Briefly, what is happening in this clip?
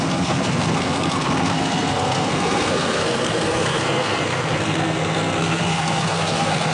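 Race dragster's engine idling loudly and steadily, its idle speed shifting slightly a few times.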